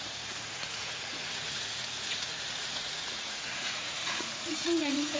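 Beef and vegetables sizzling steadily on a hot barbecue griddle plate, with a short voice sounding near the end.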